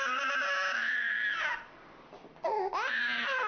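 Infant crying: a long, high-pitched wail that rises at the start and is held for nearly two seconds, then a second wail starting about two and a half seconds in.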